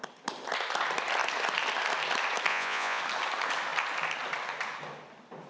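Audience applauding: a spread of many hands clapping that starts about half a second in, holds steady for a few seconds and dies away near the end.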